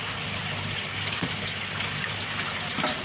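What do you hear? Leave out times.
Water trickling steadily into a crab fattening tub from a PVC pipe outlet, over a low steady hum.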